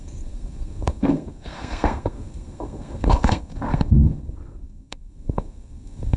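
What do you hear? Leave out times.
A beagle scuffling and bumping about excitedly on the floor.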